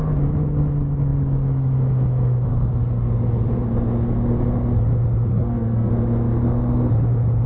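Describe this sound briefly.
Motorcycle engine running steadily at highway cruising speed, with wind and wet-road tyre noise.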